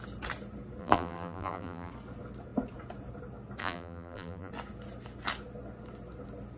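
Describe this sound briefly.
Raw seasoned chicken wings being set by hand into a foil-lined aluminium pan.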